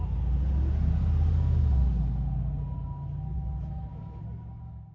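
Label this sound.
car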